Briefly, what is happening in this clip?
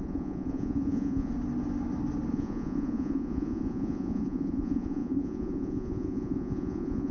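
Citroen C1 race car's engine running hard under racing load, its note steady and drifting gently up and down in pitch with throttle and revs.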